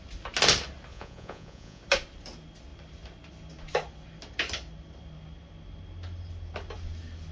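Power cord being pulled out of a Bosch GL-30 bagged vacuum cleaner's retractable cord reel, with a handful of sharp plastic clacks and knocks scattered through it.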